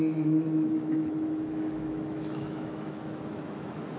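A man's chanting voice holds the last note of an Arabic devotional verse for about the first second, then trails off into a steady, slowly fading wash of room noise.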